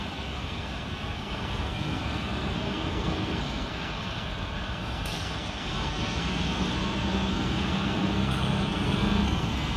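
Fire engine's diesel engine running and growing louder as the truck pulls out. About a second before the end its siren comes on, sweeping up in pitch and then holding.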